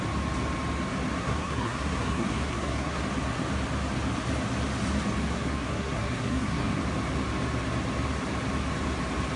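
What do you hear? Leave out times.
Textile-recycling workshop machinery running steadily: a continuous mechanical drone with a rumble underneath and a thin, steady high whine on top.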